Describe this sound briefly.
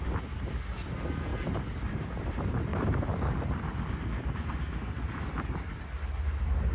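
Steady low engine rumble over a noisy outdoor background, with a few brief dips in level.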